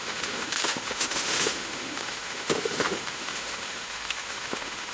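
Plastic packaging being handled: light clicks and crinkles as a snack is pressed out of a thin plastic tray, a few in the first three seconds and fewer after.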